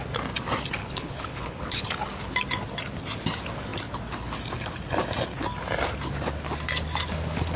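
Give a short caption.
Metal spoons clicking against ceramic soup bowls and people eating and slurping soup.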